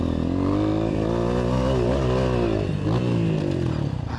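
Honda CRF 230 trail bike's single-cylinder four-stroke engine revving under throttle. Its pitch climbs in the first second, dips briefly twice in the middle and falls away near the end as the rider eases off.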